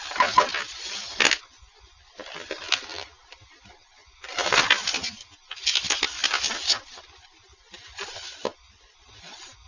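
Pages of a paper model-kit instruction booklet being flipped and handled: a series of short, crisp paper rustles and snaps with quiet gaps between them.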